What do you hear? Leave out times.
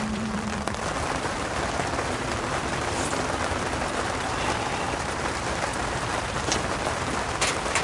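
Steady rain falling on a tent.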